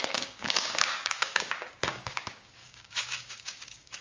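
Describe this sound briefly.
Plastic packet of dried hot chili powder crinkling and rustling in repeated bursts as it is handled, opened and shaken out.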